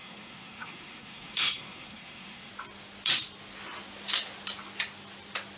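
Spring-loaded Activator chiropractic adjusting instrument firing twice against the patient's spine, two sharp clicks about a second and a half apart. Several fainter clicks follow in the second half.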